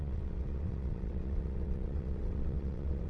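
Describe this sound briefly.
Exhaust note of a 2012 Triumph Bonneville SE's 865 cc parallel twin through a British Customs Predator exhaust, recorded close at the pipe, running steadily at cruising speed.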